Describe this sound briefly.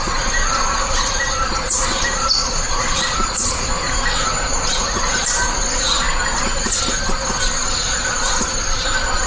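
Forest ambience.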